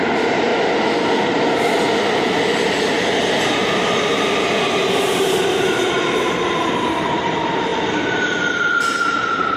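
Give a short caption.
New York City Subway train running on the express track, a loud steady rumble of wheels and cars.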